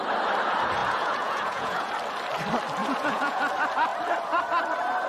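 A large studio audience laughing loudly after a punchline. Many individual laughs rise out of a dense crowd sound.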